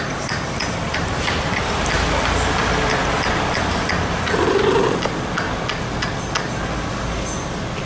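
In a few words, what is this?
clicks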